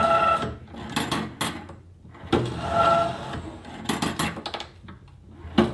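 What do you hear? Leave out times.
Woodland Mills blade setter being worked along a sawmill bandsaw blade, setting the teeth one by one: faint metallic scraping and clicking as the lever indexes the blade and squeezes each tooth.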